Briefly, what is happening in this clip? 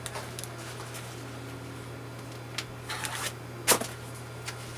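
Steady low room hum with a few light taps and rustles from a plastic piping bag being handled over a cake.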